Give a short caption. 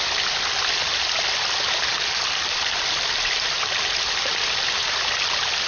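Small waterfall: a steady, even rush of falling and splashing water.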